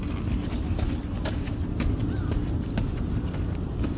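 Small dogs' claws clicking on wooden boardwalk planks as they trot on leash, irregular taps several a second. A steady low wind rumble on the microphone runs underneath.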